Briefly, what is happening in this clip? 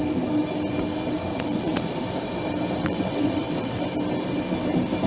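A train in motion heard from inside the driver's cab: steady running noise with a humming drone, and a few sharp clicks from the wheels on the track.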